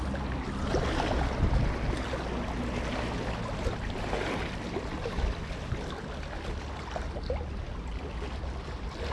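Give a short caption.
Small waves lapping and splashing against a rocky shore, under a low steady rumble.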